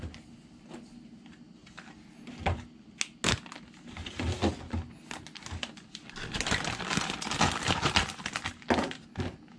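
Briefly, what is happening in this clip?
Plastic egg tray and zip-top bag being handled: sharp clicks and crinkling as boiled quail eggs are tipped from the tray into the bag.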